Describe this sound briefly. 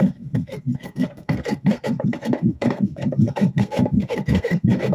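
Fire-roll friction fire: a flat wooden board is pressed down and rolled fast back and forth over a cotton-and-wood-ash roll on a plywood tabletop, giving a quick, even, rasping rub stroke after stroke. The rubbing is meant to heat the roll into an ember.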